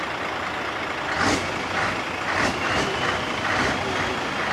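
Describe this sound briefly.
Heavy truck diesel engines running steadily as a convoy crawls slowly past, the nearest a Scania R-series tractor unit.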